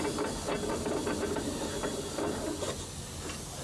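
Irregular metallic clanking and rattling from a steel container chassis being worked on, over a steady hiss; the clanking thins out about three seconds in.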